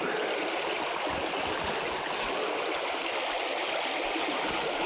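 Shallow, low-running river flowing over stones: a steady rush of water.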